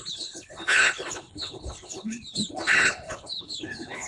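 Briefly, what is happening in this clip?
Blue-crowned hanging parrots giving short, shrill, high-pitched chirps over and over, mixed with hens clucking and a rooster crowing.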